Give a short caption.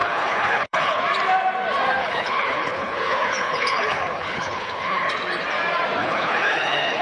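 Basketball game sound in a large arena: a steady wash of crowd voices with the ball bouncing on the hardwood.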